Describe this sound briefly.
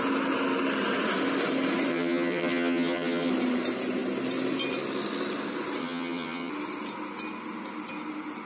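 TNSTC bus sounding its horn in two long blasts.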